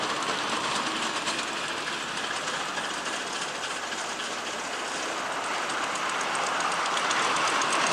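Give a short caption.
Ride-on live-steam miniature train running along the track, a steady noisy rush with fine rapid ticking.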